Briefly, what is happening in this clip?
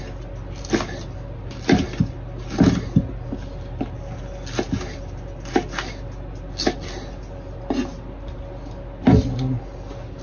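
Kitchen knife chopping green onion stalks on a wooden cutting board.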